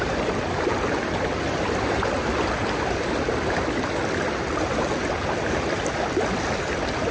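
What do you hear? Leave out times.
Fast creek water rushing over a rocky riffle, a steady wash of sound, with a few faint sharp clicks scattered through it.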